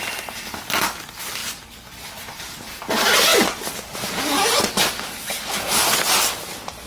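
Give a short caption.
Nylon shell of a Moncler Grenoble down ski coat rustling and swishing as it is handled and laid out, with zipper sounds, in several bursts.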